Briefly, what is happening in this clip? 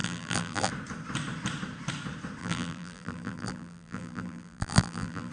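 Airsoft skirmish.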